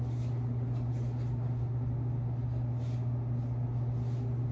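Steady low mechanical hum of a ventilation fan, unchanging, with a few faint rustles now and then.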